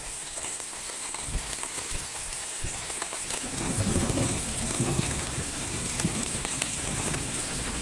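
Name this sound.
rain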